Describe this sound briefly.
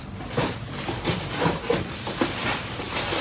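Irregular rustling and crinkling with light knocks and taps as handbags wrapped in plastic are dug out of a cardboard shipping box.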